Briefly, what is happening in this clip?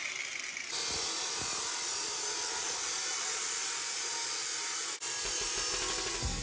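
An angle grinder with a cut-off wheel cuts a taped turbo feed line clamped in a vise.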